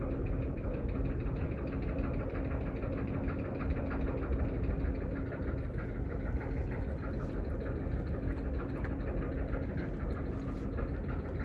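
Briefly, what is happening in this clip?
Engine running steadily at idle: a low, even rumble with a constant hum through it.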